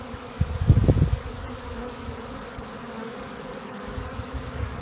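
Swarm of honeybees flying around a swarm box: a steady, even hum. A brief low rumble about a second in is louder than the hum.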